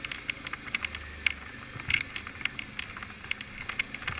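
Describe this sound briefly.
Quad (ATV) engine running at low speed.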